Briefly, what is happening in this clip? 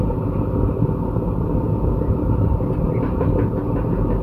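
A steady low mechanical hum.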